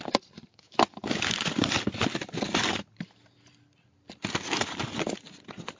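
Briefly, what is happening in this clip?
Hands rummaging through a pile of junk: paper, cardboard and plastic rustling and crinkling in irregular bursts, with clicks and knocks of objects being shifted.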